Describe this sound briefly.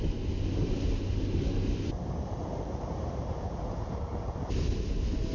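Bass boat's outboard motor running at speed, with heavy wind noise on the microphone and water rushing along the hull.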